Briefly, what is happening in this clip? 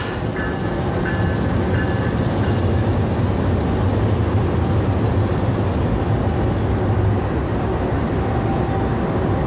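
Freight trains passing close by. First a double-stack container train runs by with a steady rumble and the clatter of wheels on rail.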